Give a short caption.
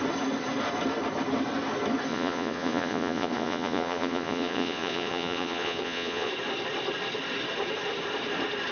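VB36 bowl-turning lathe with a tool cutting the spinning wood.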